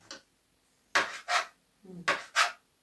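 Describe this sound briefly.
Knife slicing a lemon on a cutting board: a run of irregular cuts and knocks on the board.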